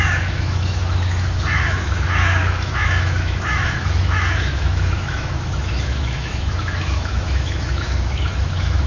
water evacuation tunel, resonance concrete structure